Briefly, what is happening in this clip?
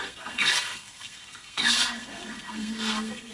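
A spatula scraping and knocking against a wok, several sharp strokes, while eggplant sambal fries and sizzles in it.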